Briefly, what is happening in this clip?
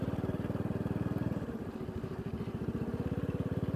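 Motorcycle engine running under way, its pitch falling and picking up again several times.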